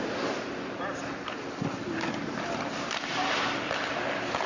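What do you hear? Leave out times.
Ice-hockey skate blades scraping and pushing on the ice, with repeated sharp clacks of pucks struck by a stick and hitting the goalie's pads.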